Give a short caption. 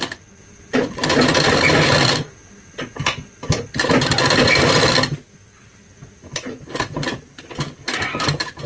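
Black domestic straight-stitch sewing machine stitching gold lace trim onto a blouse neckline.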